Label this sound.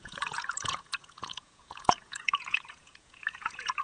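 water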